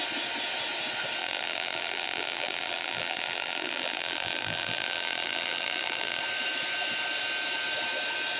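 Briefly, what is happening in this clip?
Handheld heat tool running steadily: a constant hiss of blown air with a thin motor whine, drying wet paint on paper.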